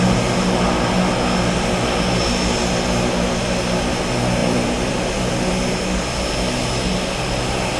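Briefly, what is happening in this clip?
Seaplane turboprop engines running.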